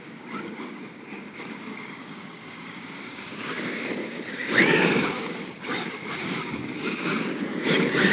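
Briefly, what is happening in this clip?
Brushless Traxxas E-Revo RC monster truck on a 4S LiPo setup accelerating in bursts: the electric motor whines up over the hiss of its tyres scrabbling through gravel and dry leaves. Three louder bursts.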